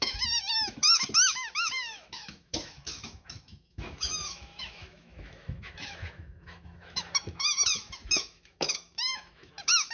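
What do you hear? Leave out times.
Yellow rubber squeaky dog toy squeaked over and over during play with a Labrador puppy, short squeaks bending up and down in pitch.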